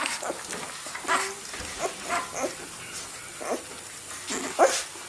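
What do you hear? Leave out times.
Four-day-old Great Dane puppies squeaking.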